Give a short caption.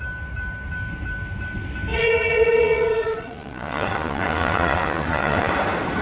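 Level-crossing warning bells ringing in a steady pulsing tone.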